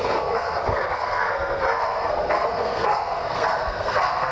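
Small dogs barking and yipping over and over, with high whining between the barks; the barks come about every half second toward the end.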